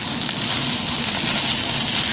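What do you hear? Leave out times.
Thick rump steak sizzling steadily in hot oil in an iron frying pan.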